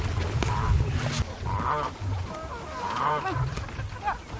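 Poultry calling: several short squawks and honking calls, with a sharp click about half a second in and a low steady rumble underneath.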